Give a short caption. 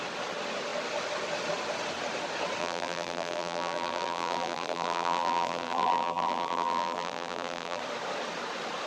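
O-gauge model trains running around the layout: a steady hiss and rumble of the trains rolling on their track.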